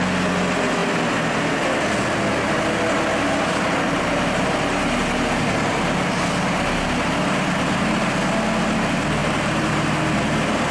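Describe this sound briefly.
Semax heavy forklift's engine running as it carries and stacks a 5-ton steel coil, its pitch shifting up and down as it works.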